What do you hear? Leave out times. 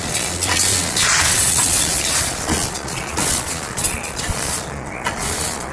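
Push broom sweeping leaves and debris on a roof: scratchy swishes.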